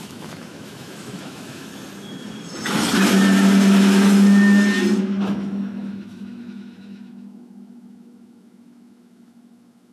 Freight train stops
The freight train moves slowly and stops.
ambience, noise, recorder, stops, train